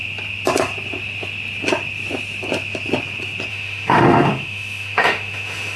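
Handling noise from a carpet-covered timber seat panel as its carpet and backing are folded and pulled back: scattered light knocks and clicks, with one louder scraping rustle about four seconds in. A steady high-pitched whine runs underneath.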